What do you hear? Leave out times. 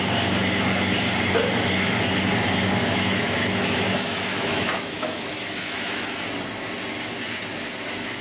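Automatic packaging machinery running: a continuous mechanical running noise with a steady low hum.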